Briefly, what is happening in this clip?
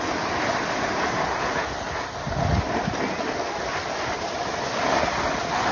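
Skis sliding over groomed snow, a steady scraping hiss.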